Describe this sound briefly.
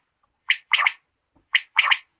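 Batair (quail) calling: one harsher note.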